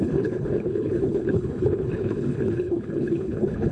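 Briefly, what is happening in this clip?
Steady, loud underwater rumble of air bubbles streaming out of surface-fed diving helmets, heard through a waterproof camera case.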